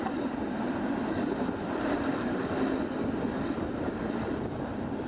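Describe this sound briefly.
TTC streetcar running along Dundas Street West, heard from inside the car: a steady rumble and rattle with occasional clicks of the wheels over the track.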